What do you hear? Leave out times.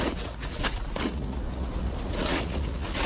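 Wind rumbling steadily on the microphone of a snowboarder's POV camera, with several swelling hisses of the snowboard's edge carving and scraping over snow.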